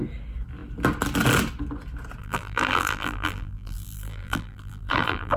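A deck of oracle cards being shuffled in the hands: three short bursts of shuffling about two seconds apart.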